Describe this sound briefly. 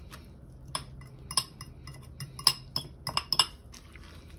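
Metal spoon clinking and scraping against a glass mixing bowl while stirring rolled oats, egg and chopped vegetables: irregular sharp clinks.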